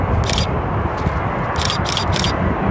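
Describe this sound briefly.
Camera shutter firing in quick runs of two to four clicks, about seventeen in all, over the low rumble of a Boeing 787-8's jet engines on approach.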